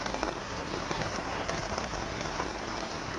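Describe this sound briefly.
Heavy rain falling steadily in a thunderstorm, a dense even hiss.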